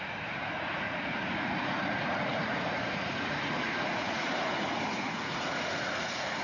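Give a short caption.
Boeing 737-800's CFM56-7B jet engines on final approach.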